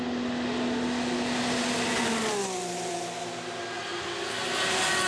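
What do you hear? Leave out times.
Le Mans endurance race cars passing one after another at flat-out speed, well over 200, each engine note dropping sharply in pitch as the car goes by. There are about five pass-bys.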